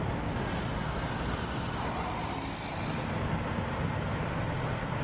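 Steady road traffic noise with vehicle engines running. In the first half, a thin high whine dips slightly and then rises over about three seconds.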